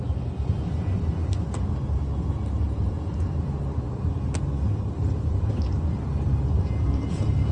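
Steady low rumble of a car driving slowly, engine and tyres on wet pavement, with a few faint ticks.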